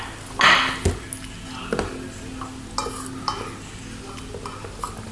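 A ceramic coffee mug set down on a hard table: a sharp clunk with a short ring, a second one under half a second in, then faint scattered ticks of eating from a plate by hand.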